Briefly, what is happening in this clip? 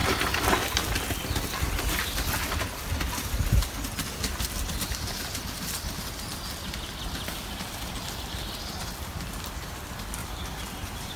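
A horse trotting on a sand arena.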